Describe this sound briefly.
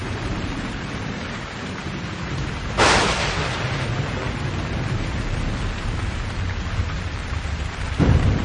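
Thunderstorm.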